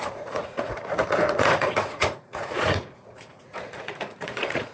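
A Funko Pop box being opened by hand: a run of clicks, crackles and rustles from the cardboard box and its plastic packaging, loudest about one and a half seconds in, then fainter handling.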